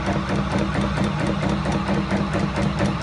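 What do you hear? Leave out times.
Homemade aluminium crank-and-lever mechanism with flywheels, driven by a battery-powered electric motor, running steadily.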